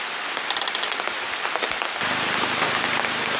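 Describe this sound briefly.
Rain falling, an even hiss with many scattered sharp drops and clicks.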